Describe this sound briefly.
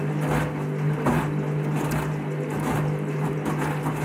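Water rushing and splashing into the drum of a Candy front-loading washing machine as it fills for the fabric-conditioner rinse, over a steady low hum.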